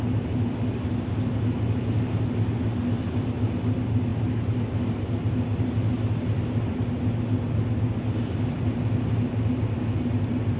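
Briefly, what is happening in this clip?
Tugboat's diesel engines running steadily under load while pulling on a towline, a constant low drone with no change in pitch.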